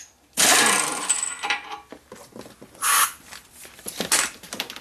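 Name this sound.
impact wrench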